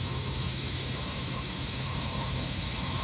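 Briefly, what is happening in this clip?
Steady hiss of nitrogen flowing from the regulator through the charging hose into a package unit's refrigerant circuit, pressurizing it to test a freshly brazed condenser-header leak repair.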